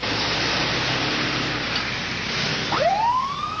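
Steady rushing noise of a vehicle on the road. About three seconds in, an ambulance siren starts, its pitch sweeping up into a rising wail.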